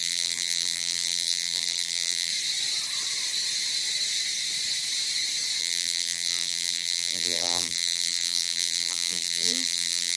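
Steady, high-pitched insect chorus. About two-thirds of the way through, a short pitched call is heard, and a brief rising call follows a couple of seconds later.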